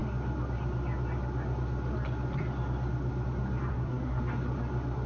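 Amana packaged terminal air conditioner running with a steady low hum.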